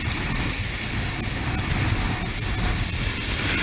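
Strong wind from the early bands of a hurricane buffeting the microphone: a steady, dense low rumble with no breaks.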